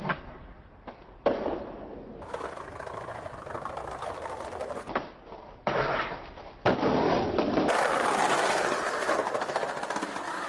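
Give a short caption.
Skateboard wheels rolling on concrete, broken by several sharp clacks of the board popping and landing, across a string of cut-together skate clips.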